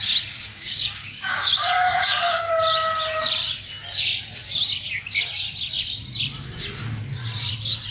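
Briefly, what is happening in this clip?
A dense, continuous chorus of small birds chirping and twittering.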